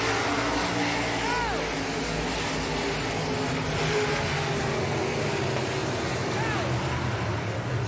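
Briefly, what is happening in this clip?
A field of dirt-track B-mod (sport mod) race cars running their V8 engines hard around the oval, a dense steady engine din. A few engine notes sweep up and down in pitch as cars go by.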